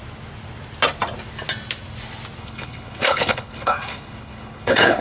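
A few scattered knocks and clinks of a cleaver on a wooden chopping board and metal bowls, some ringing briefly; the loudest comes about three seconds in.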